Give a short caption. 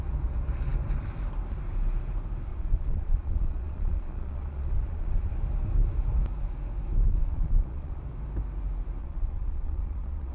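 Low steady rumble of a car driving slowly in traffic on a wet road, heard from inside the cabin.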